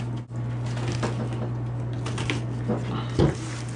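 Chef's knife slicing a red onion and knocking on the cutting board: a few irregular chops, the loudest about three and a half seconds in, over a steady low hum.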